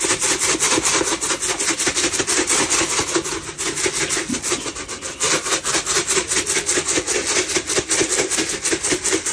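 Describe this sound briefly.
Dried minced onion being shaken from a spice shaker into a pot.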